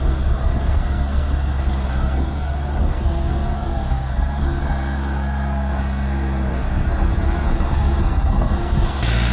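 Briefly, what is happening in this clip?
Kubota farm tractor's diesel engine running.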